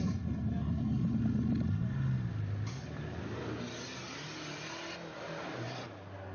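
Off-road 4x4 engine revving, its pitch rising and falling over the first few seconds, then a loud hissing rush for about three seconds while the engine note drops lower and steadier near the end.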